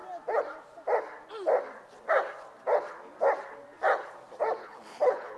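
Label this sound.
dog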